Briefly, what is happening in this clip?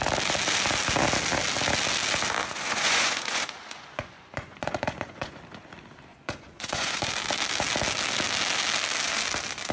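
Peking Opera 207-shot consumer firework cake firing: a rapid run of sharp cracks.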